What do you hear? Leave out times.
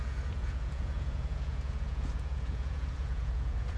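Ford Raptor pickup's engine running under load on a rough off-road track.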